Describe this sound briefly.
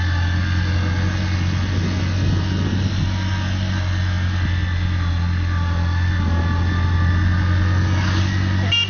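Motorcycle engine running steadily while riding along a dirt road.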